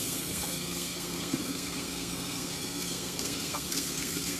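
Steady hiss of water spraying from a hand-held bathing hose onto a boxer's wet short coat and running off into the tub as the dog is rinsed.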